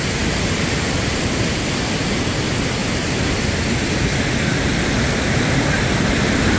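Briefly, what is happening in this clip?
Floodwater rushing through the wooden chutes of an old mill weir: a steady rushing noise without a break.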